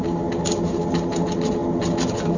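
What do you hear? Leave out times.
Paintbrush working liquid paint onto a model river bed.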